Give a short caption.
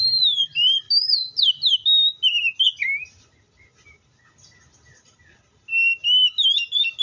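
Oriental magpie-robin singing.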